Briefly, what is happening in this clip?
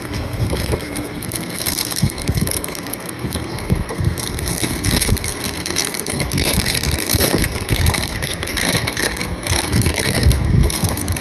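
Clear cellophane overwrap being peeled and torn off a cardboard perfume box.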